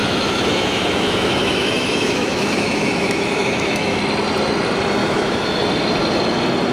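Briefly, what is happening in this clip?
Radio-controlled scale model vehicles running: a dense, steady mechanical noise.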